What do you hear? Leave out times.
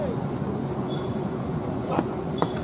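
Open-air cricket ground background of crowd chatter and a steady hum.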